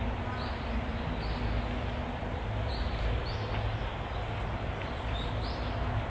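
Outdoor wind rumbling on the microphone, with faint high bird chirps repeating about once a second.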